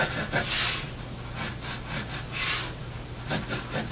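Regular graphite pencil scratching across paper in a run of short quick strokes, drawing small crossed lines.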